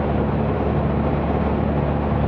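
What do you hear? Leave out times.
Cessna 172's piston engine and propeller running steadily in flight, heard inside the cabin as a constant drone mixed with airflow noise.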